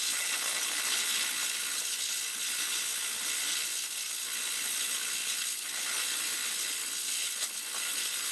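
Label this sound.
TIG welder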